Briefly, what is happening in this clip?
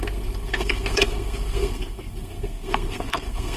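A handful of sharp clicks and light taps from hands working the plastic parts of a motorcycle helmet and a mic cable, over a faint steady low hum.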